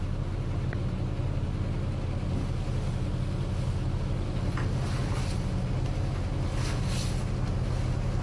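Tugboat engine running steadily, a low even drone heard from inside the wheelhouse, with a faint click or two.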